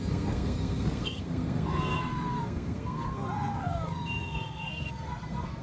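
A pack of motorcycles riding in a group, engines and wind giving a loud, steady low rumble, with riders whooping and shouting over it. A few short high beeps sound in the middle.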